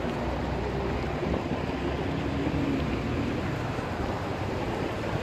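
Cars driving along a rain-wet road: a steady hiss of tyres on wet asphalt with a low engine hum from the passing traffic.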